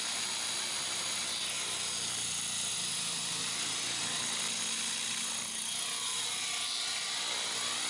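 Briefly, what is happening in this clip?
Radio-controlled model helicopter flying: a steady high whine from the motor and rotor head over the whir of the spinning blades, the pitch shifting as it manoeuvres and comes down low.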